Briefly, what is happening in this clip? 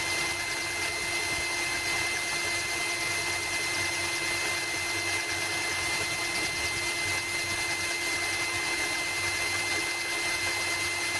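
Cordless drill running steadily with a diamond core bit grinding a hole through glass under a trickle of cooling water, a constant high-pitched whine.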